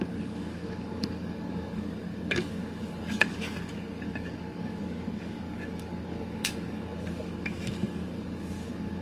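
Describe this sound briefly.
Small metallic clicks and taps of a precision screwdriver and loose parts against a Spyderco Paramilitary 2 folding knife and its tray as the handle's Torx screws are backed out, over a steady low room hum.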